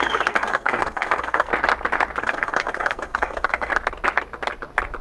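Spectators applauding, many hands clapping quickly, thinning out near the end.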